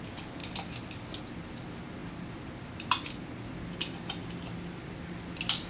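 Small sharp clicks of dummy rounds being pressed into a Springfield XD subcompact 9mm pistol magazine, with three louder clicks in the second half.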